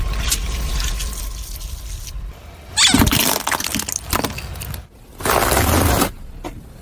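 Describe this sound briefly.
Car tyre rolling over and crushing crunchy objects.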